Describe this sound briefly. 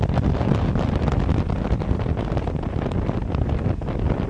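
Wind buffeting the microphone of a moving car, a steady low rumble with road noise underneath.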